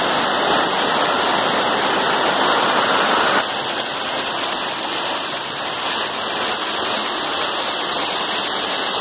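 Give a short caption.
Waterfall at Somersby Falls: a steady rush and splash of water pouring down rock ledges.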